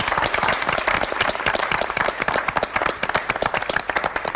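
A group of people applauding: many hands clapping densely and steadily.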